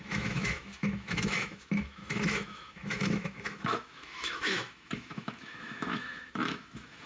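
Tapered hand reamer scraping wood as it is turned back and forth in a guitar bridge pin hole, enlarging and chamfering the hole so the bridge pin sits flush. The strokes are short and uneven, roughly two a second, with one louder scrape about four and a half seconds in.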